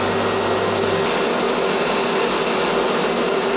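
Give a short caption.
TIG welding on a steel exhaust pipe.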